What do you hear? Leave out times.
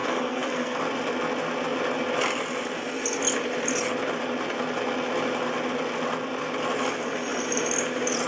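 Benchtop drill press running and drilling holes with a #5 twist drill in a metal plate.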